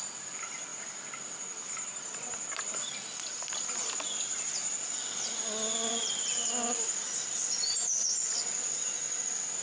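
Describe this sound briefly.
A steady high-pitched drone of tropical insects.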